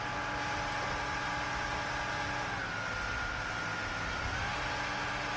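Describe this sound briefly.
Heavy diesel engines of construction machinery running steadily.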